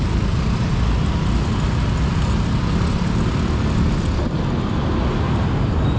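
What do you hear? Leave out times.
Steady road and traffic noise heard from a motorbike riding in slow city traffic, dominated by a low rumble.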